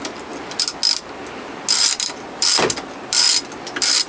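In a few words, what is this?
ratchet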